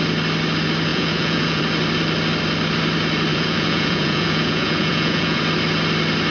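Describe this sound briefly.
Steady engine hum and road noise of a vehicle cruising at highway speed, heard from inside the cab, holding one constant pitch throughout.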